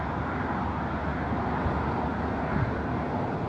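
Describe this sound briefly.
Distant road traffic: a steady wash of tyre and engine noise.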